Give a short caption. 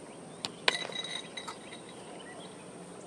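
Soccer balls being kicked one after another in a shooting drill: short sharp thuds of boot on ball.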